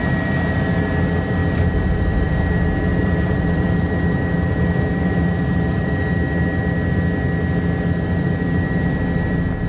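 Helicopter turbine and rotor noise heard from inside the cabin as it lifts off and climbs away: a steady, loud low rumble with a constant high whine over it.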